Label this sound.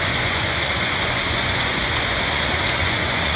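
creek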